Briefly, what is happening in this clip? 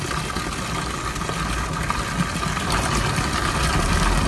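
Tabletop cascade fountain: water trickling and splashing steadily from pool to pool down its small tiers, with a low hum underneath.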